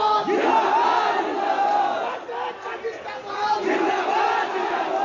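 A crowd of students shouting together in protest, many voices at once. The shouting dips briefly around two and a half seconds in, then swells again.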